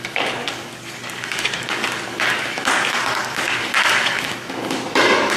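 A tabby kitten grooming, licking its front paw: a series of short, sudden strokes, roughly one a second, each fading quickly, with fainter ticks in between.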